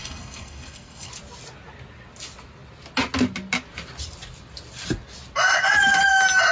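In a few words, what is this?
rooster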